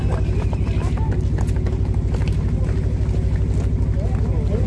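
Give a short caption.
A nearby engine running at a steady idle, a low throbbing hum that stays level throughout, under crowd voices and a few scattered light clicks.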